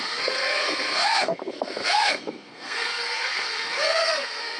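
FPV quadcopter's brushless motors whining in flight, the pitch rising and falling with the throttle: two sharp surges, one about a second in and one about two seconds in, a brief drop almost to nothing as the throttle is chopped, then a steadier whine that swells once more near the end.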